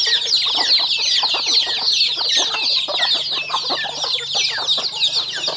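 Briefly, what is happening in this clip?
A flock of chickens: a constant chorus of high, rapid chick peeping with hens clucking through it.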